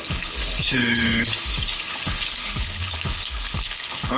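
Sliced onion and garlic frying in oil in a nonstick wok, with a steady sizzle and light clicks and scrapes from a wooden spoon stirring.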